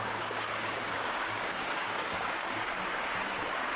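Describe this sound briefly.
Creek water rushing over rocks in a small riffle.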